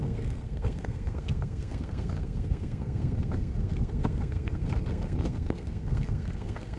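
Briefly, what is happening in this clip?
Mountain bike rolling fast down a dirt singletrack: tyres running over earth, dry leaves and stones, with frequent sharp knocks and rattles from the bike over the rough ground, under steady rumbling wind noise on the microphone.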